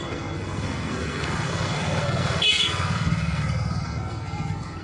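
A motor vehicle's engine passing close by, its rumble swelling about two to three seconds in. Two short, high-pitched horn toots sound, one right at the start and one a little past halfway, and each is the loudest moment.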